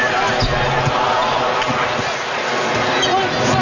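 Arena crowd noise during live basketball play, with the ball bouncing on the hardwood court and a low thud about half a second in.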